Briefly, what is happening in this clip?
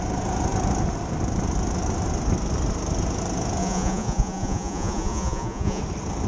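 Racing go-kart motor at speed.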